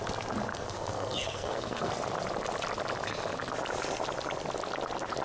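Chicken and potato curry boiling hard in an open metal pot, a dense crackle of bubbles popping through the frothy gravy. The water has been added and the potatoes are simmering until tender.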